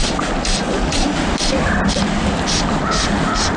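Fly line being stripped in by hand through the rod guides during a streamer retrieve: a run of short rasping zips, about two a second with a brief pause midway, over steady stream flow.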